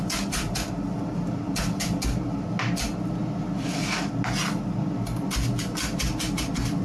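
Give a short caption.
Kitchen knife chopping flat-leaf parsley on a wooden chopping board.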